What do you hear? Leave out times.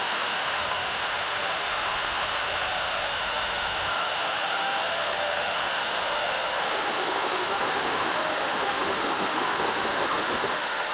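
DeWalt FlexVolt battery chainsaw fitted with a ripping chain, cutting lengthwise along a hardwood log.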